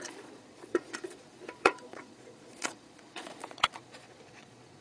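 Cast iron clicks and clanks from an 1880s J&E Stevens Mule Entering Barn mechanical bank as its mule figure is swung out of the barn and set. There are about half a dozen sharp metal clicks over the first four seconds, the loudest just under two seconds in.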